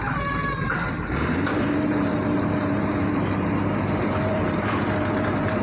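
Diesel engine of a long-arm excavator picking up speed about one and a half seconds in, then running steadily under load as the machine works to lift a steel sheet pile.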